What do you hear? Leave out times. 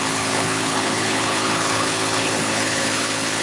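Small gold dredge's motor running steadily, with a continuous wash of water noise over it.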